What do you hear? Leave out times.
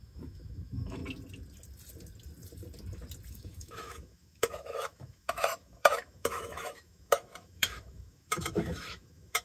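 A low, steady rumble of a wood fire burning in a brick stove's firebox.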